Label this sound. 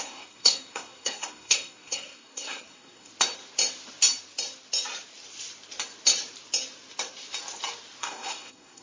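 stirring pan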